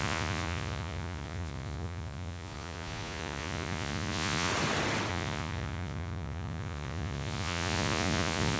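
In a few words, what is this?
ocean waves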